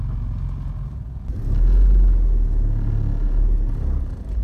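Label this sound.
pickup truck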